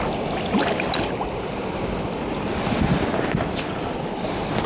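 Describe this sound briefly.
Steady rush of river water, with scattered knocks and thumps.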